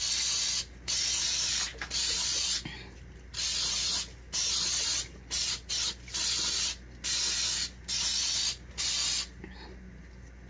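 Hand-held spray bottle of Cake Craft edible colour spray squirting onto a frosted cake: about a dozen short hissing sprays in a row, each up to about a second long, with brief pauses between them.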